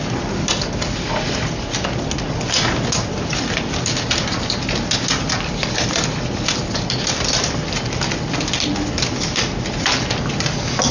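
Irregular light clicks and taps of a roomful of people sorting and setting down items on tabletops, over a low steady room hum.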